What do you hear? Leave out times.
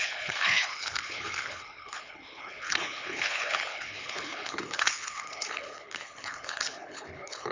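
Stickerless plastic 3x3 Rubik's cube being twisted by hand: irregular clicking and rustling of the layers turning, with fingers rubbing the plastic.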